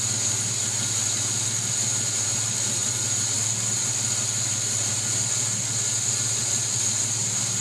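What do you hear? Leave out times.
Freshly rebuilt Jaguar 3.8-litre XK twin-cam straight-six engine running steadily at idle on a test stand.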